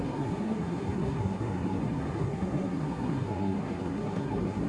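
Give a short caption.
Cabin noise of an ATR 72-500 turboprop airliner in flight: the steady drone of its Pratt & Whitney PW127 engines and six-blade propellers, with a low, even hum running through it.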